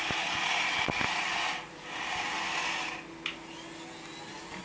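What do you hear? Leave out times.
Toy excavator's small motor and gears whirring in spells with short breaks between them.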